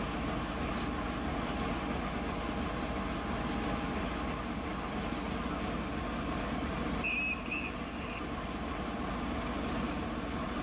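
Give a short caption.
DB Class V65 diesel locomotive's engine idling steadily with a deep throb.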